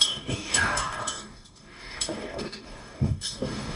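Scattered knocks and light metallic clinks of tools and parts being handled, with a few ringing clinks in the first second.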